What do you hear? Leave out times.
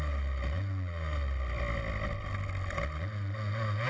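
Yamaha YZ85's two-stroke single-cylinder engine, heard close up from on the bike, revving hard with its pitch climbing and dropping back again and again as the throttle is worked.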